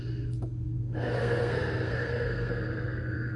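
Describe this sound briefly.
A woman breathing softly.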